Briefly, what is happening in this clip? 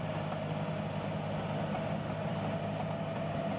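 International Harvester TD-40B crawler dozer's diesel engine running steadily under load, with its steel tracks clanking as it pushes gravel and rock.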